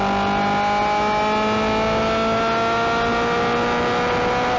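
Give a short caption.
Subaru BRZ's 2.0-litre flat-four racing engine heard from inside the cabin under hard acceleration, its pitch climbing steadily through the gears.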